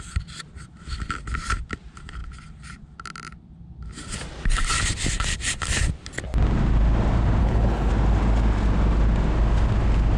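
Scraping, rustling handling noise in a truck's cab, faint at first and louder about four seconds in. About six seconds in, it cuts abruptly to a steady outdoor background noise with a low rumble.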